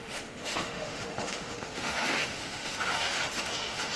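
A knife cutting through the crisp baked crust of a pide on a wooden board: short knocks and crunching, scraping strokes, with two longer scrapes around the middle.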